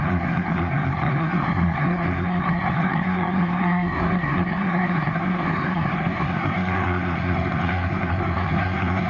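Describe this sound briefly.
Homemade quadcopter's four Turnigy 2217 1050 kV brushless outrunner motors spinning 10x4.5 slow-fly propellers, heard from the GoPro mounted on the craft: a loud, steady buzzing hum whose pitch wavers slightly as the motor speeds are adjusted in flight.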